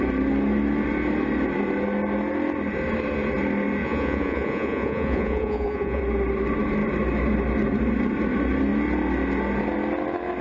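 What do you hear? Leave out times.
Race truck's engine heard from inside the cab at racing speed, its pitch rising under throttle and dropping off again and again as it laps the track.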